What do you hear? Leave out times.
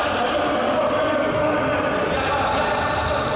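A futsal ball being kicked and bouncing on a wooden indoor court, with voices calling out across an echoing sports hall.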